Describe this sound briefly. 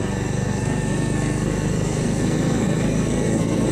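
Motorbike engine running steadily while riding along a road.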